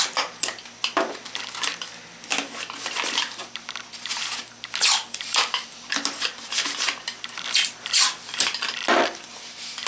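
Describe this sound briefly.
Blue painter's tape being pulled off the roll and torn into strips, with the construction-paper tube rustling as the tape is pressed on.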